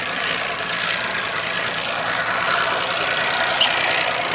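Outboard motor idling with a steady hum.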